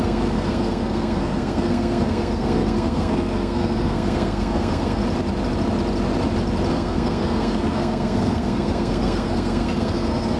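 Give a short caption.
Onboard sound of a 1996 Nova Bus RTS with a Detroit Diesel Series 50 engine and Allison VR-731 transmission, running steadily.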